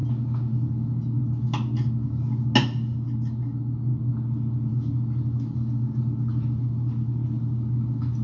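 Steady low hum with a few light clicks and knocks on top, one sharper click about two and a half seconds in.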